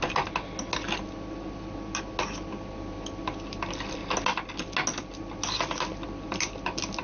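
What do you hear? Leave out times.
A fork clinking and scraping against a bowl in irregular quick taps, mashing butter together with garlic puree and parsley.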